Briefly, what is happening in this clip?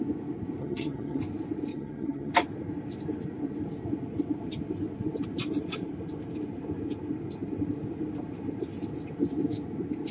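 Scattered light clicks and scrapes of hand work with a needle-tipped syringe and tools on a laptop motherboard around its DC power jack, two ticks a little sharper than the rest, over a steady low hum.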